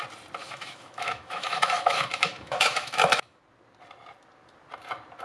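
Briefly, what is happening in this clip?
Cleaver cutting down through roast pork belly with puffed, crisp crackling skin on a wooden cutting board.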